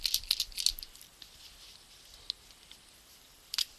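Handling of art supplies on a desk: a quick run of small clicks and rattles in the first second, then a couple of single clicks.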